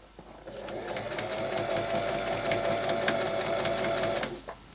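Singer electric sewing machine stitching a seam. It starts about half a second in and speeds up over the first second. It then runs steadily, with a hum and rapid needle clicking, and stops near the end.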